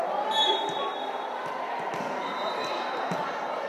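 A volleyball bounced several times on a hardwood gym floor, a short thud with each bounce, over the steady chatter of people in a large echoing gym.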